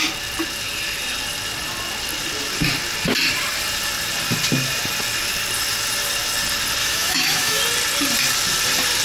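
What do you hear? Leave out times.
A metal spoon clinks and scrapes against a steel pot in a dozen scattered sharp knocks as a wet paste goes into hot ghee. A faint sizzle grows slowly louder underneath.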